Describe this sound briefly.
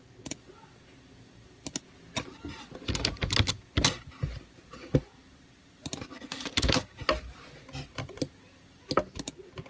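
Computer keyboard keystrokes and mouse clicks, coming in irregular bursts with pauses between them.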